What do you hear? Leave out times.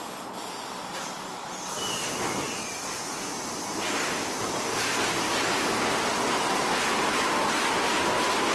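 R160 subway train approaching along elevated track.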